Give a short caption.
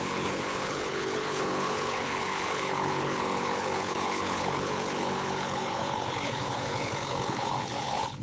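Electric ice crusher running and shaving ice: a loud, steady grinding over a motor hum.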